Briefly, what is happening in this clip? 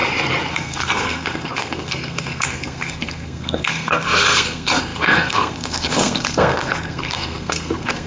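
A person biting and chewing braised pork meat off a large pork leg bone, with irregular wet mouth clicks and chewing noises.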